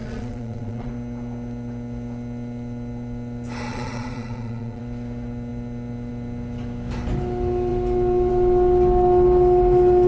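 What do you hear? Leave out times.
Hakodate City Transportation Bureau 3000 series tram heard from inside the car.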